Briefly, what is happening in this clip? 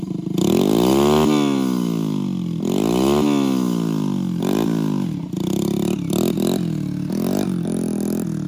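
Small motorcycle engine revving up and down over and over.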